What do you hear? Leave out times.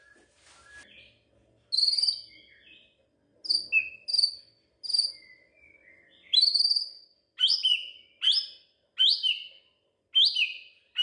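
White-rumped shama singing: loud whistled phrases, including a run of notes falling in pitch.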